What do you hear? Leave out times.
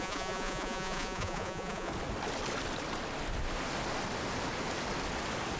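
Shallow surf washing in: a steady rush of breaking waves and foamy wash.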